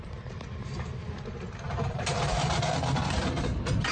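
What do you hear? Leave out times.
A steady low rumble.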